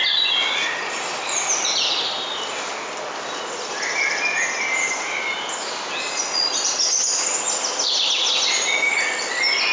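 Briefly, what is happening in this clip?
Woodland birdsong: several birds singing and calling in short chirps and trills throughout, over a soft outdoor background hiss.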